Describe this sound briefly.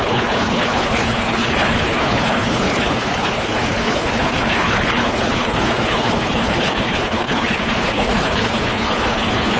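Drone in flight, heard from its own camera: a steady hum of motors and propellers holding one pitch, under a constant rush of wind noise.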